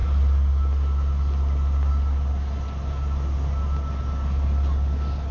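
Steady low mechanical hum with a constant faint high-pitched whine running over it.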